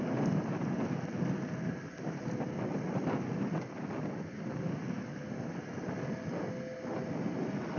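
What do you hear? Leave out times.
GEHL 6635DXT skid steer loader running hard as it digs into a pile of dirt and brush. Its steady engine note and whine carry over crackling and snapping from the brush through the first part.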